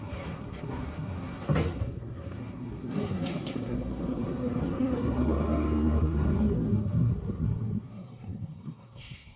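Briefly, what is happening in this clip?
Natural-gas garbage truck at work.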